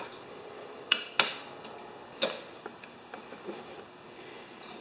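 A handful of sharp metallic clicks and clinks, irregularly spaced and loudest in the first two and a half seconds, from the choke lever and linkage on a Kohler mower engine's carburetor being worked by hand after it was refitted.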